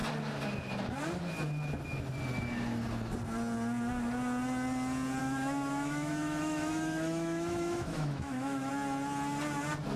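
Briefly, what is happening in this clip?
Mazda RX-7 rotary engine heard from inside the race car's cabin under hard racing acceleration. Its pitch climbs in long pulls and falls back sharply at each gear change or lift, several times.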